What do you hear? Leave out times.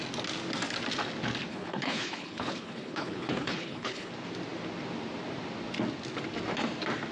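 Hand tools working a circuit board out of a plastic housing.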